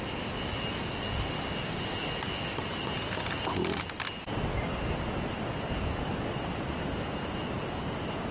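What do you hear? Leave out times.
Wind rumbling and hissing on the microphone.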